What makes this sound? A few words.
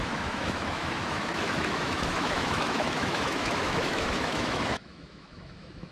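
stream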